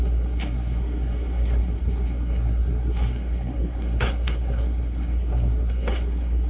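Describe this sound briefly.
A spatula knocking and scraping against a nonstick frying pan several times, sharp short clicks spread out, as ramen and vegetables are turned in the broth. A steady low hum runs underneath.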